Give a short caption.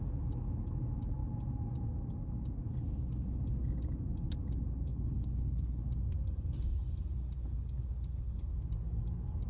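Honda CR-V driving, heard from inside the cabin: a steady low rumble of road and engine noise.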